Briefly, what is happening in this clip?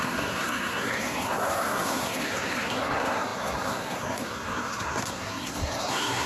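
Vacuum cleaner running steadily with a hose tool pressed to carpeted stairs, sucking up glitter, confetti and fluff.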